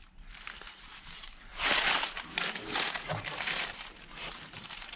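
Footsteps crunching and rustling, in two louder bursts about two and three seconds in.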